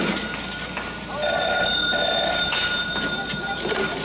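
Old desk telephone's bell ringing: one ring lasting just over a second, starting about one and a half seconds in, with a short knock at the start.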